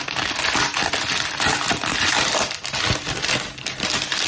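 Small plastic bags of diamond-painting drills crinkling as they are handled and opened: irregular crinkles with sharp crackles throughout.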